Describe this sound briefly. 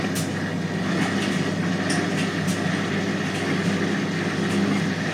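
Hotpoint front-loading washing machine on its wash cycle: a steady motor hum with water sloshing and light knocks as the drum tumbles a wet towel.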